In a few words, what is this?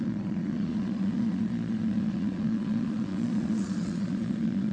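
motorcycle engine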